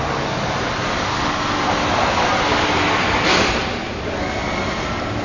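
A steady rushing noise with a faint steady hum beneath it, and a short louder rush about three seconds in, after which it drops a little.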